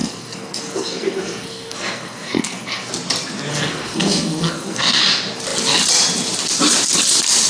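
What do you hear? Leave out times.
A puppy and a larger dog play-fighting on a tile floor: scuffling and clicking of paws and claws on the tiles, mixed with small dog vocal noises.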